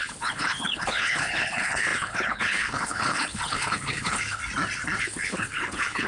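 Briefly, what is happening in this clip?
A flock of poultry calling, many short overlapping calls.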